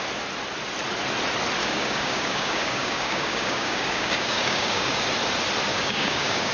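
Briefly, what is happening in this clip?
Steady rush of flowing water from a rocky forest stream and waterfall, dipping slightly in level a few times.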